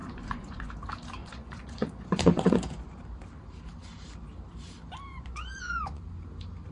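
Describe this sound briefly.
Baby kitten suckling milk from a feeding bottle, with small wet chewing and sucking noises, a few thin high mews, and several sharp knocks.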